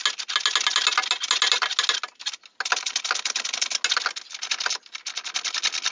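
Hand socket ratchet clicking in quick, even runs as a bolt is turned, with two short breaks.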